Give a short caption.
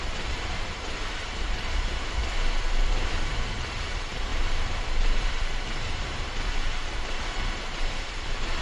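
Dark ambient soundscape: a dense wash of noise like surf or wind over a deep low rumble, swelling and easing without any clear strikes.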